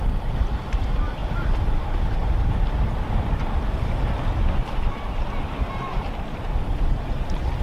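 Steady low rumble with a faint hiss: outdoor background noise, with no distinct knocks or scrapes.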